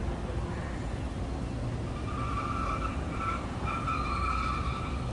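Cars driving past at low speed: a steady low traffic rumble, with a high squeal from a car that starts about halfway through and lasts about three seconds, breaking off briefly once.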